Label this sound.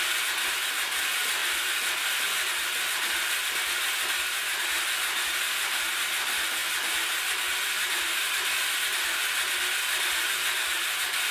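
ATV starter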